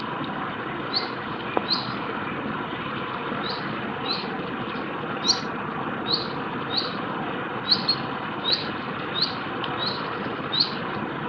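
A small bird repeating a short, high, downward-slurred chirp about one to two times a second, over a steady background hiss.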